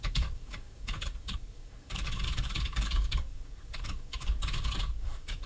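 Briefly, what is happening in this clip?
Continuous fast typing on a computer keyboard: rapid key clicks with a few short pauses.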